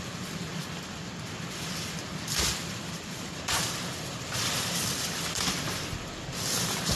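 A long-handled curved knife chopping through fern stems and brush, four sharp strokes with the leaves rustling between them, the first stroke about two and a half seconds in being the loudest.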